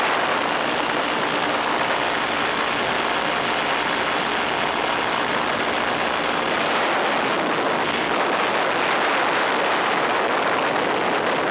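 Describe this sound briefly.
Engine and propeller of an open ultralight aircraft running steadily in flight, heard from the open seat under heavy wind rush.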